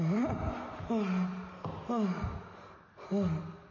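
A person's voice letting out four wordless, drawn-out cries about a second apart, the pitch sliding up and down in each.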